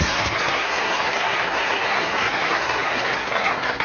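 Studio audience applauding, a steady, even clapping.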